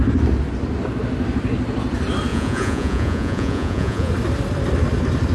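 Steady low rumble of outdoor city ambience.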